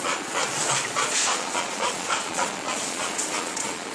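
A dog panting quickly and rhythmically, about four breaths a second.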